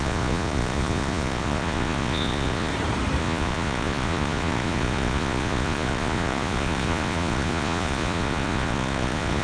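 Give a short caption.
Steady rush of water sheeting up and over a FlowRider surf simulator, a constant noise, with faint voices in the background.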